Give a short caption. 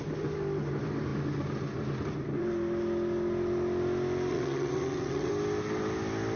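Ford Mustang GT's 5.0 Coyote V8, with long-tube headers, an X and H pipe and no mufflers or resonators, pulling hard: the pitch climbs several times and drops back at each upshift.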